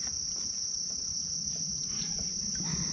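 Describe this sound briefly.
Insects chirring in a steady, unbroken high-pitched drone.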